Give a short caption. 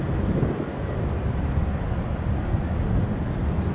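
Steady low rumble, mostly wind buffeting the microphone.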